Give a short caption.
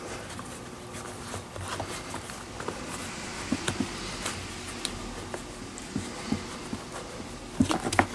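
Fingers rubbing moisturizing cream into the leather lining of a baseball glove: faint rubbing and handling of the leather, with a few soft clicks and taps, over a faint steady hum.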